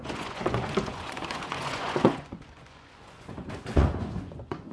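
Plastic wrapping and a cardboard box rustling and crinkling as a ride-on toy is unpacked, with a few small clicks and a dull thunk about three and a half seconds in.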